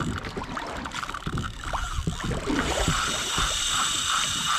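Spinning reel being cranked against a hooked fish, a soft whir that pulses with each turn of the handle, over water washing against the kayak hull and wind.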